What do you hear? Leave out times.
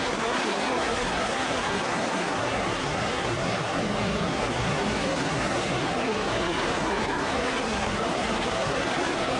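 Rough, choppy inlet water churning and splashing, with gusty wind blowing on the microphone: a steady, loud rushing noise.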